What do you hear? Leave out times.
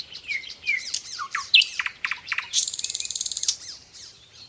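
Bird calls.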